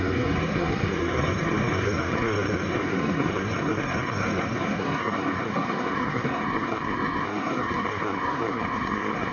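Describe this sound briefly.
Jet Provost Mk5's Viper turbojet running steadily with rushing airflow, heard from inside the cockpit canopy in flight, with a thin steady high whine on top.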